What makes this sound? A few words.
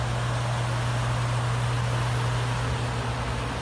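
car engine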